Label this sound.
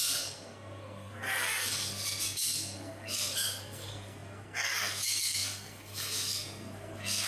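parrot chick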